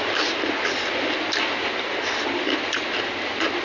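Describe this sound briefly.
A person chewing a mouthful of food eaten by hand, with about six sharp, wet clicks and smacks scattered through it over a faint steady hiss.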